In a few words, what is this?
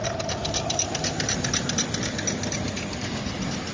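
miniature train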